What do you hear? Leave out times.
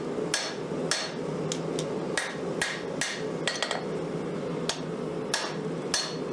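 Hand hammer forging a red-hot 5160 spring-steel knife blank on an anvil.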